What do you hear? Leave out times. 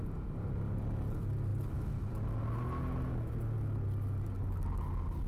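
1988 Porsche Carrera 3.2's air-cooled flat-six engine working hard on an autocross run, heard loud from inside the cabin, its pitch rising and falling again and again as the throttle is worked through the cones.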